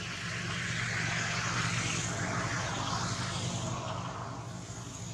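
A vehicle passing by: a rushing noise that swells to a peak about two seconds in and then fades away, over a steady low hum.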